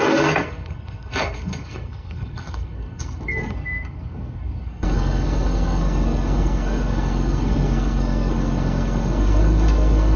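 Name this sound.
car engine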